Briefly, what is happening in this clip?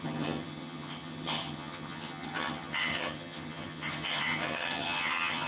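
Metal kitchen utensils and cookware clinking and clanking at irregular moments: a few single knocks.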